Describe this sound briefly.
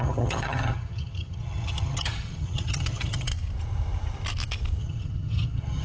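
Small steel shotgun parts clicking and scraping against each other as an Anson fore-end rod and spring are fitted into the fore-end iron, over a steady low hum.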